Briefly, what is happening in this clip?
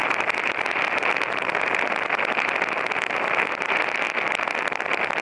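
Steady, loud noise of a vehicle travelling on a dirt track: tyres on dirt with wind. It stays even, with no distinct hoofbeats or pitched engine note standing out.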